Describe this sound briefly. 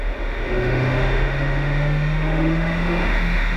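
Mazda MX-5 NB's 1.6-litre four-cylinder engine being revved hard and let off again and again on a timed autoslalom run.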